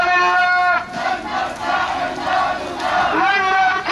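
Crowd of marchers chanting a slogan together in long, drawn-out shouts. The loud held cry breaks off about a second in, the voices fall to a lower mingled chant, and a new loud shout rises near the end.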